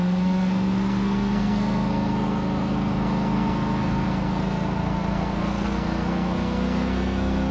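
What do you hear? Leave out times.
A Miata's swapped LS3 6.2-litre V8 heard from inside the stripped race-car cabin, pulling hard on track.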